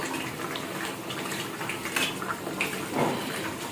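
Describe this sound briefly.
Fish curry simmering in a steel kadai, a steady bubbling hiss, with a few light clinks of a metal spatula against the pan as fried lentil dumplings are stirred in.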